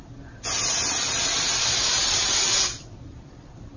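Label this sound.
aerosol spray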